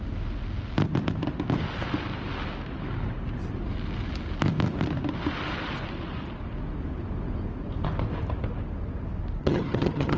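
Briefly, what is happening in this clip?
Aerial firework shells bursting one after another.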